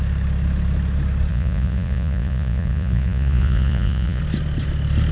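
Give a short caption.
Lifted Toyota Hilux pickup's engine running steadily at low revs as the truck crawls slowly over a snowy mound.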